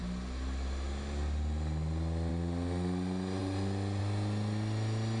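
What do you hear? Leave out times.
A 2.0-litre four-cylinder turbodiesel VW Jetta TDI, on a Stage 2 tune with the DPF deleted, is run up under full load through an aftermarket cat-back exhaust.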